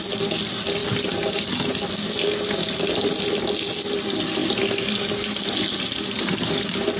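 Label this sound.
kitchen tap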